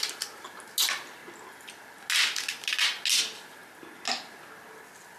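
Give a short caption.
Crab shell being cracked and snapped apart by hand.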